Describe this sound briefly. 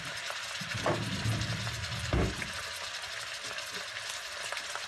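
Frozen green beans sizzling in a stainless steel pot, a steady hiss.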